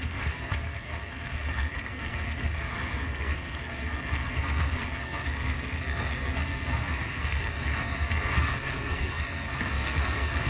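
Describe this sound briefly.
Motorcycle at highway speed: wind rushing and buffeting the microphone over the engine and road rumble.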